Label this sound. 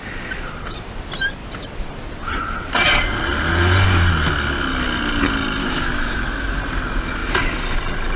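outboard motor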